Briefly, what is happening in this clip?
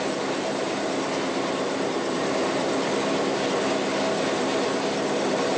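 Vapor blasting cabinet in use: a steady, loud hiss of the blast gun spraying a water-and-abrasive slurry at about 60 PSI onto a brake caliper bracket, with a steady hum underneath.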